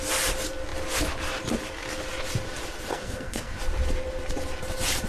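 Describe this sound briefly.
A vinyl-covered seat-back cushion being handled and pushed into place on a bench seat: irregular rubbing and rustling with scattered bumps and knocks. A faint steady hum runs underneath.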